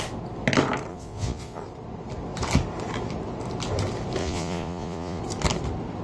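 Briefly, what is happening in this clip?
Plastic packaging of a raw whole bird crinkling and crackling in irregular bursts as it is opened and pulled off by hand.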